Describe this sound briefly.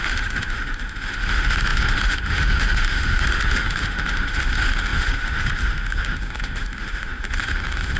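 Storm wind buffeting a GoPro's microphone in a steady low rumble, over the rushing of storm-surge seawater flooding across the road, with a few sharp ticks here and there.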